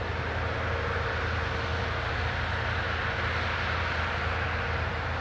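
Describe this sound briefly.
New Holland combine harvester running steadily as it harvests wheat.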